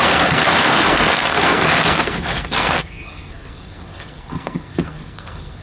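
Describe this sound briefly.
Woven plastic cement sack rustling as a hand opens it and rummages inside.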